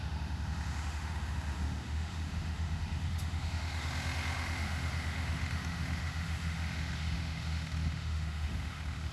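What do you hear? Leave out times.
Single-engine light aircraft's piston engine and propeller running at low taxi power, a steady drone.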